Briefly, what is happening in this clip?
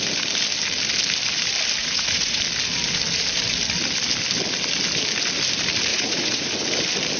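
Ground-level fountain jets splashing onto wet paving: a steady hiss of falling water.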